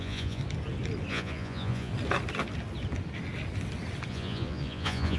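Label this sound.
rustling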